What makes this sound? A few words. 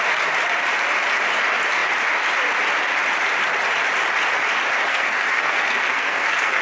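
applause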